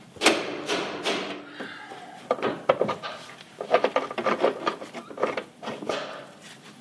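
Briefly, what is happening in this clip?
Socket ratchet with a pipe slipped over its handle working a rusted leaf-spring shackle bolt loose.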